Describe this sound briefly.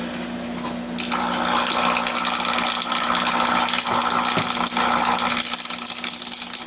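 Steady hum of a running Dell Optiplex 780 desktop computer with its cover off.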